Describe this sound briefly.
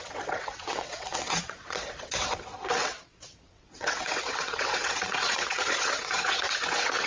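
Thin clear plastic packaging crinkling as hands unwrap a plastic desk organizer from its bag.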